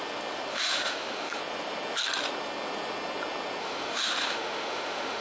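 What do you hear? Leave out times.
Ferro rod scraped with its steel striker.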